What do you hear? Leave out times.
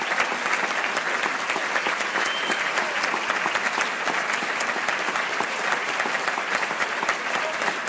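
Large audience applauding steadily, with a few short high calls over the clapping.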